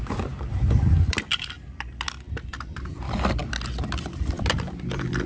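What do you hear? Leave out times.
Hands unpacking a toy airliner from its cardboard box: cardboard flaps rubbing and rustling, with many light clicks and knocks from the hard plastic fuselage and wing parts.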